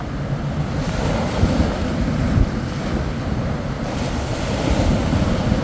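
Surf breaking and washing up the beach, with strong wind rumbling on the microphone. The rush of water swells about a second in and again past the middle.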